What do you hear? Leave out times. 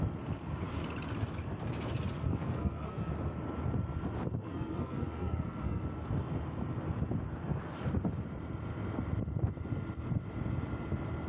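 Motorcycle running steadily at riding speed, its engine note mixed with wind noise on the microphone.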